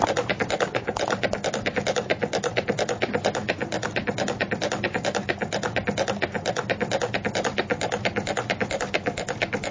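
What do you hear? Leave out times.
Meccano-built twin-cylinder Stirling engine running. Its displacers land at each end of their travel in a rapid, even clatter of clicks.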